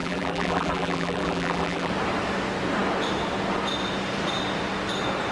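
Hydraulic power pack of a wheel-rim roll-forming machine running: its electric motor and pump give a steady hum over a dense machinery noise. About halfway in, a high-pitched squeal cuts in and out four times.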